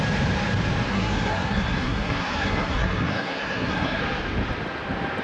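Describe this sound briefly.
Embraer E195-E2's Pratt & Whitney PW1900G geared turbofans at takeoff thrust through the takeoff roll.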